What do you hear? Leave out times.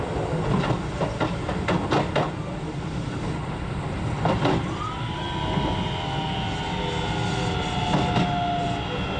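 Running sound aboard a Keio 7000 series electric train: a steady low rumble with rail-joint clicks.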